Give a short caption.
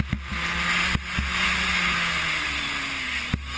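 Racing kart engine heard on board, its pitch climbing as it accelerates and dropping as it slows for corners, over and over through the lap.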